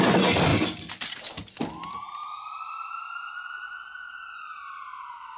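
A loud crash with breaking and shattering noise that clatters away over about two seconds, then a siren wailing: one quick rise in pitch followed by a slow fall.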